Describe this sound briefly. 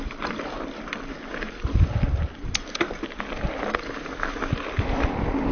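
A mountain bike ridden over a rough trail, rattling and knocking irregularly as it bumps over the ground, with wind buffeting the microphone.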